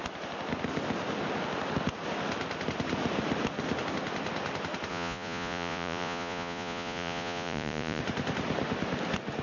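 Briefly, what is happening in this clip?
Many machine guns firing at once from a firing line, a dense, continuous rattle of overlapping bursts with no break.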